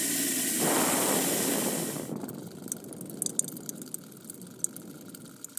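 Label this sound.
dripping water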